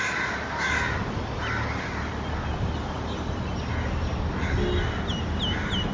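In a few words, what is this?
crow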